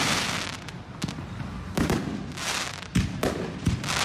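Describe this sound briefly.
Aerial fireworks display: shells bursting in quick succession.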